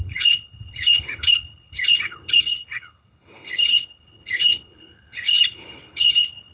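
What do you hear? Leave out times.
Grey francolin calling: loud, sharp, high notes, first in spaced pairs.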